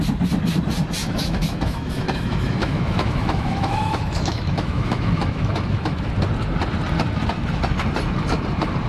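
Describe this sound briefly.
Steam locomotive hauling a goods train past.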